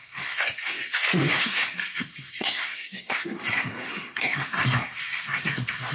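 Four-week-old collie puppies play-fighting and scrambling about: a busy, irregular run of quick scratches, scuffs and thumps from their paws and claws, with a few louder knocks.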